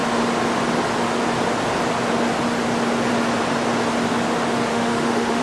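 Kyushu Shinkansen 800 series bullet train rolling slowly into the station: a steady running noise with a constant low hum.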